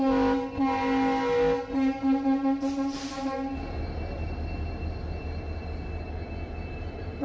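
Diesel-electric locomotive horn sounding one long blast of about three and a half seconds that wavers toward its end, with a short hiss near its end. Then the locomotive's diesel engine runs with a steady low rumble as it pulls past close by.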